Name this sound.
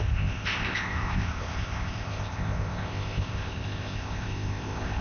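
diesel engine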